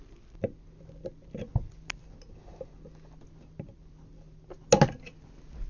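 Scattered light clicks and scrapes of hands working the copper wire leads on a washing machine motor's plastic stator, with one sharper click about five seconds in.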